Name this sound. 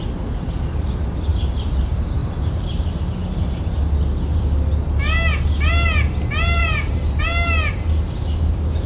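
peafowl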